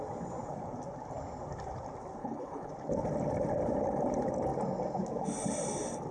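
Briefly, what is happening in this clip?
Scuba diver breathing through a regulator underwater.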